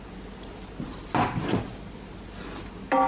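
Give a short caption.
A ceramic spoon in a china cup.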